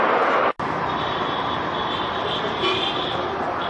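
Street background noise: a steady hum of traffic, with a faint thin high tone holding for about two seconds. The sound cuts out for an instant less than a second in.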